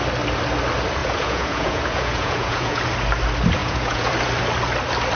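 Steady rush of water with a faint low hum, from an indoor flume boat ride moving along its water channel. A brief low thud about two-thirds of the way through.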